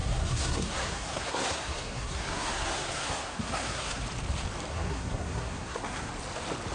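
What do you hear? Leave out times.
Wind buffeting the microphone over the rush and splash of water along the hulls of a sailing catamaran under way.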